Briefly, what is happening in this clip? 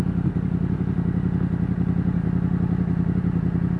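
Yamaha MT-10's crossplane inline-four on its stock exhaust.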